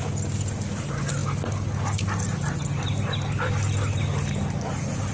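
Dogs at play close by: panting and a few short high sounds, with one sharp click a little under one and a half seconds in, over a steady low hum.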